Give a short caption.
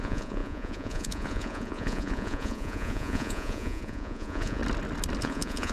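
Mountain bike riding along a narrow trail: a steady rush of wind on the microphone with tyre noise, and scattered clicks and rattles from the bike and stones underneath.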